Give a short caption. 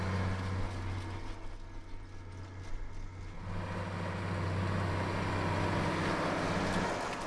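Case IH tractor's diesel engine running steadily under load while pulling a rotary hoe through the soil, a deep steady hum.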